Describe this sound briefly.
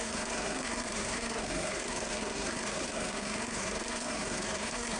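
Steady, unchanging machine hum with hiss, holding a few fixed tones throughout.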